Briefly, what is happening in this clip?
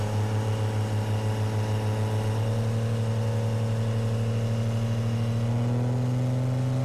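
Drag-racing trucks' engines running loud at the strip, idling and revving.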